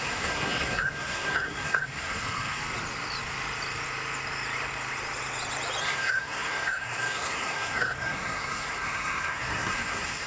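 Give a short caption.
Electric 1/10-scale 2wd RC buggies racing: a steady high whine of motors and tyres.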